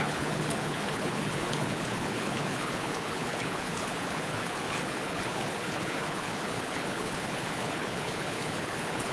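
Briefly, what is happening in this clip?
Steady rain falling, an even hiss with a few sharper single-drop ticks here and there.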